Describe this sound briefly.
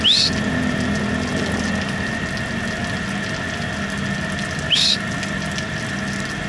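Five short, sharp whistles, each rising quickly in pitch, come at irregular intervals.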